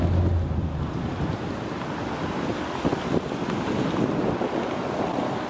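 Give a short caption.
Wind buffeting the microphone of a moving car on a wet road.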